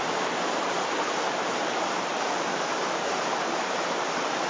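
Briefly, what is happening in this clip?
Small waterfall pouring down a narrow rocky gully into a shallow stony pool.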